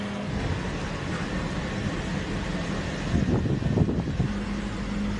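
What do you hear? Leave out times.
A car running, with road and traffic noise.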